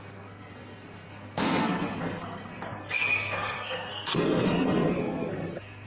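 Table tennis rally: three sharp, loud hits of the ball off the bats, each echoing in the hall.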